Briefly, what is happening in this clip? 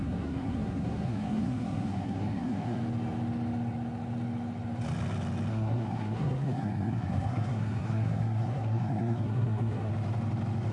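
Engines of lifted mud-bogging monster trucks running loud and steady.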